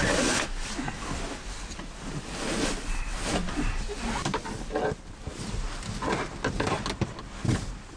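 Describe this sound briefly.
Sleeping bag fabric rustling and swishing as it is rolled up and stuffed into its stuff sack, with irregular bumps and knocks of handling.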